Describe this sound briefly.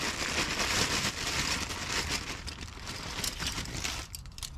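Hand rummaging in a cardboard box of plastic-wrapped parts: steady crinkling and rustling of plastic and cardboard.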